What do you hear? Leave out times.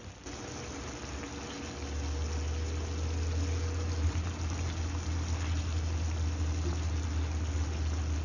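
Ground pork, onion and mushroom mixture simmering in liquid in a frying pan.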